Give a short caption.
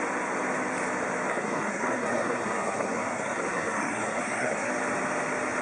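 A steady mechanical hum with a few faint held tones over an even background hiss, without any distinct knocks or changes.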